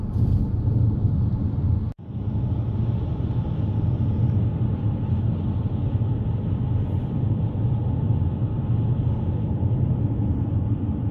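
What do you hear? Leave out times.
Steady low road rumble of a car in motion, heard from inside the cabin.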